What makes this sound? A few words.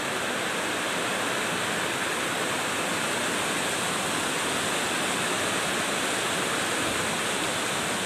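rain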